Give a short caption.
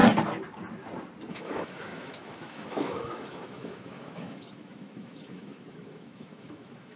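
A bow shot at an impala.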